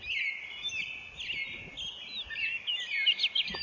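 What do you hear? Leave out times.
Many small birds chirping and chattering together, their calls overlapping without pause. Two brief low rumbles come up under them.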